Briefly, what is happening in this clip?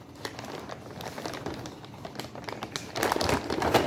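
Plastic bag of dried cranberries crinkling as it is handled and shaken.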